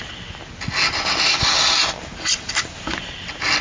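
Sharp low-angle (17-degree bevel) bench chisel paring soft pine by hand: a faint scraping slice about a second in as the blade lifts a curled shaving, then a light click or two.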